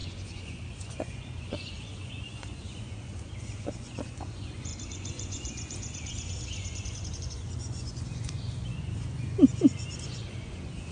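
Free-ranging laced Wyandotte hens giving soft, scattered clucks while foraging, over a low steady rumble, with songbirds chirping faintly in the background. Two louder calls come close together about nine and a half seconds in.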